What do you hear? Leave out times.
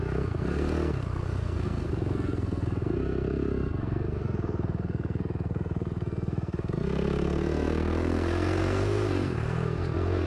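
Dirt bike engine running as the bike is ridden on a trail, its pitch rising and falling with the throttle.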